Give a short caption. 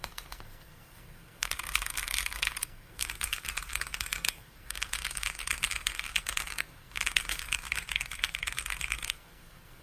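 Keychron Q1 mechanical keyboard with lubed Everglide Aqua King linear switches on a polycarbonate plate, with MDA-profile keycaps and foam and silicone case mods, keys tapped in rapid bursts.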